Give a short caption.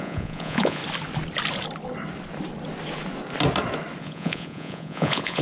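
A small black bream splashing and thrashing at the water's surface as it is played beside the boat, in irregular splashes.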